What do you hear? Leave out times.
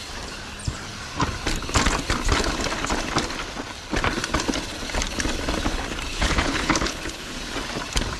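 Mountain bike descending a rough dirt trail: tyres running over dirt and rocks with frequent knocks and rattles from the bike over bumps.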